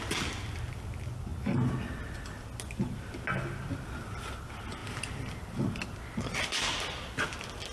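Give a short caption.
Scattered sharp knocks and clanks of metal parts and tools being handled.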